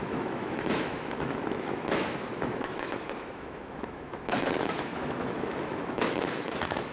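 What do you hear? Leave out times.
Aerial fireworks display: shells bursting in a rapid, irregular series of bangs over a continuous crackle.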